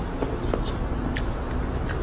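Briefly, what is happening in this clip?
A capuchin monkey eating a dried biscuit.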